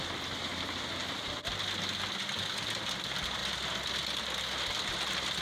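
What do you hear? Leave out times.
Heavy rain mixed with hail beating down on a roof, vehicles and ground: a dense, steady hiss with a constant patter of hits.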